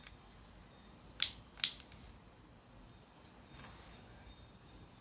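Two sharp, light clicks about half a second apart from a handheld plastic shower head being handled and adjusted, followed a couple of seconds later by a fainter click, over a quiet room.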